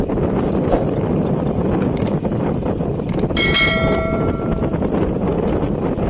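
Steady rushing wind and road noise from riding along a paved road, with a brief ringing tone about three and a half seconds in.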